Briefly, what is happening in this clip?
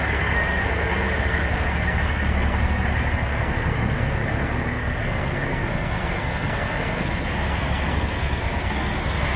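Semi-truck diesel engines idling with a steady low rumble.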